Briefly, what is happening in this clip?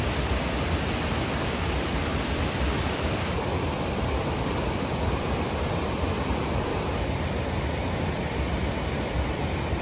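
Whitewater rapids and small cascades on a rocky river rushing steadily.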